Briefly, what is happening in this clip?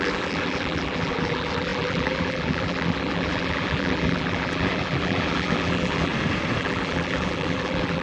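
Steady rush of wind buffeting the microphone, mixed with tyre rumble, while riding a mountain bike on a forest track.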